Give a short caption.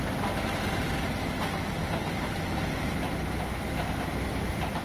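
Heavy diesel power pack of a Cometto self-propelled modular transporter running steadily with a low, even drone.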